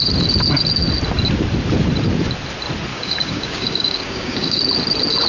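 Insects trilling: a high, fast-pulsing chirr that pauses briefly around the middle, over a low rumble.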